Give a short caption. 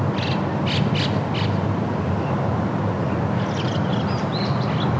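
Steady outdoor ambience with a low rumbling noise, and short bird chirps over it.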